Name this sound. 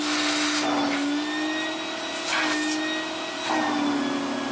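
shop vac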